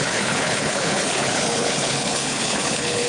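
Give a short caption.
Holmer T4-30 sugar beet harvester running in the field, its engine and lifting machinery making a steady rumble that grows gradually louder, as if coming closer.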